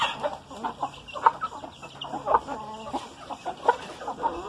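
Backyard chickens clucking, a flock of hens with a rooster, giving many short clucks with a longer wavering call about two and a half seconds in.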